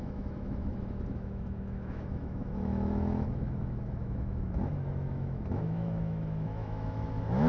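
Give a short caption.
Yamaha MT-07's parallel-twin engine through an Akrapovic full exhaust, running steadily at a cruise.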